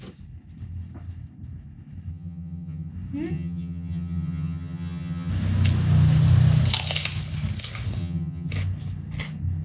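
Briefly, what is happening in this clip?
Fried kerupuk cracker being bitten and chewed.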